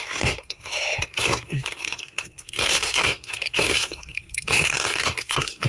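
Plastic mailing bags and clear packing tape crinkling and rustling in irregular bursts as hands pull and tear them apart.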